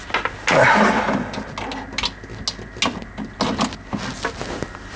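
Scattered light clicks and knocks from things being handled, about ten in all, the loudest about half a second in, followed by a short rustle.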